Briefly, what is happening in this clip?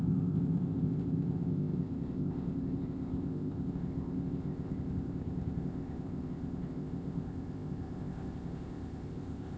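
Steady cabin noise inside an American Airlines Boeing 757 on final approach.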